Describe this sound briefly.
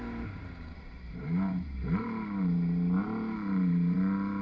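Yamaha SRViper snowmobile's three-cylinder four-stroke engine revving under load in deep powder.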